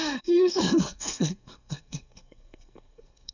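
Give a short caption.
A cat makes short bouts of voiced sound with its mouth open and tongue out. Each bout is a quick run of rising-and-falling calls, five bouts in all with pauses between.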